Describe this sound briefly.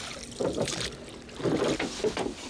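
Wooden rowboat being rowed with a pair of long wooden oars.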